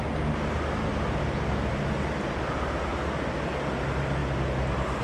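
Steady rushing of a fast river's current, an even noise with no distinct events.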